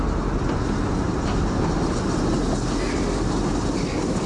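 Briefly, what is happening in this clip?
A steam-hauled train of passenger carriages rolling slowly past, its wheels clicking and clacking over rail joints.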